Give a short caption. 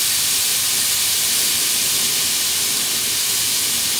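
Fried rice with chicken and bacon sizzling steadily on a hot Blackstone steel flat-top griddle.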